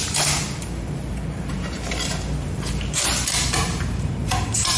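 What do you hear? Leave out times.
Knife cutting along the backbone of a whole bluefin tuna.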